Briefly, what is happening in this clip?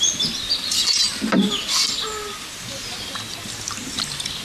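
Food-preparation sounds: scattered knocks and clinks of utensils.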